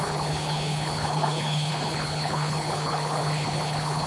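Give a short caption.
Outdoor evening ambience: a steady high drone of crickets or other insects.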